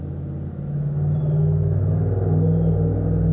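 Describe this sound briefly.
An engine running outside, a low rumble with a steady pitch.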